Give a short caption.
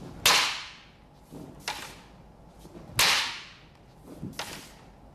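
Bamboo kendo shinai striking one another as one blade knocks the other aside.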